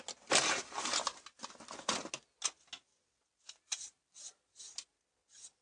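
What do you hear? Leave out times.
Handling noise from the plastic parts of a compact fluorescent bulb being worked by hand: scattered sharp clicks and taps with several longer rubbing and scraping bursts.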